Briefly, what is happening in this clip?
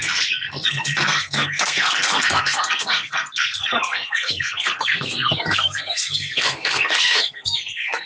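Rhode Island Red hens pecking and scratching at grated coconut pulp on a mat over a plastic slatted floor: a dense, uneven run of quick taps and scrapes.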